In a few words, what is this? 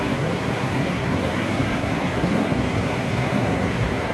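stream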